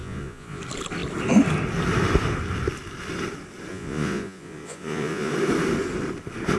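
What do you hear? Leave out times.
Irregular splashing and rustling as a hooked largemouth bass is pulled out of the shallows and lifted onto the bank, with clothing brushing against the camera.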